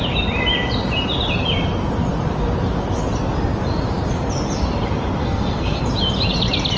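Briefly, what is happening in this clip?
Songbirds singing in short, repeated phrases over a steady background hiss of outdoor noise.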